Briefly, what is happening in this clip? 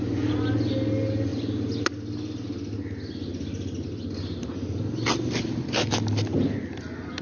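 A steady low mechanical hum throughout.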